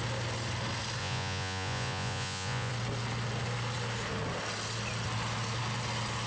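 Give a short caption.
Heavy diesel engine of earthmoving machinery running under steady load, its low hum stepping slightly in pitch a few times.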